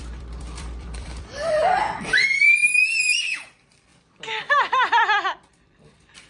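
Plastic bag rustling, then a young boy's excited scream, held for about a second, followed by a burst of about six quick laughing cries.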